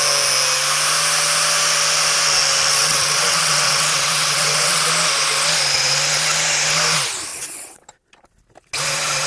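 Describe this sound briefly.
Angle grinder with a wire brush running at full speed against steel, scrubbing forge scale off a forged knife blade.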